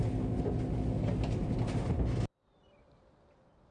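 Steady low rumble and hum of a boat under way, heard inside the wheelhouse, with irregular rattling clicks. It cuts off abruptly about two seconds in, leaving a much quieter background.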